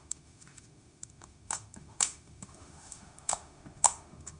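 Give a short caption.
Pink toothpaste slime being stretched, folded and pressed by hand on a tabletop, giving scattered sharp wet pops and clicks, about a dozen in all.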